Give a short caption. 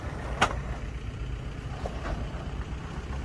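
Off-road 4x4's engine running at low revs, a steady low rumble.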